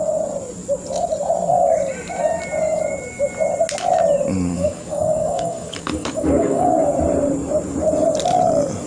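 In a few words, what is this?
dove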